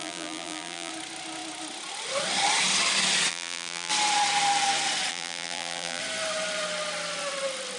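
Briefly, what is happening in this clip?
Audi RS2's turbocharged inline five-cylinder engine idling.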